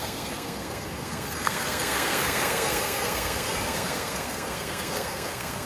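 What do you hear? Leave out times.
Small ocean waves lapping and washing in over sand and scattered lava rocks, a steady rushing wash.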